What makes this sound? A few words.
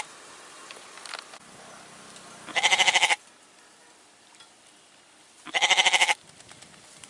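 goat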